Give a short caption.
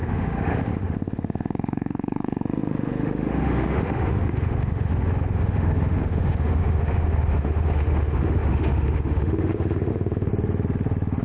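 Yamaha XT 660Z Ténéré's single-cylinder engine running under way on a dirt road, its level rising and falling with the throttle, with a steady rush of wind and road noise over it.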